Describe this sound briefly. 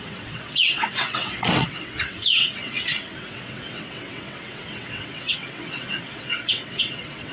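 A bird calling in short falling chirps, a few times, over a faint steady high hiss.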